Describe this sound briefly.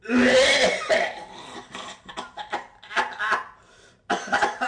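A man coughing in repeated fits.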